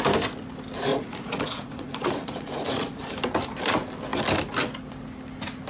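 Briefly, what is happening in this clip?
Scissors snipping packing tape and clear plastic packaging trays being handled: an irregular run of clicks, snips and crackles.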